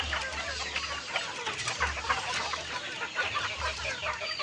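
A flock of free-range village chickens (ayam kampung), hens and roosters, clucking and calling over one another in a busy, continuous chatter. A low rumble comes and goes underneath.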